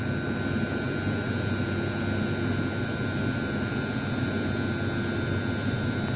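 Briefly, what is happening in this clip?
Electric commuter train standing at the platform, its onboard electrical and ventilation equipment humming steadily with a low drone and a high whine.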